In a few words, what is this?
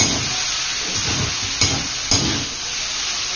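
frying noodles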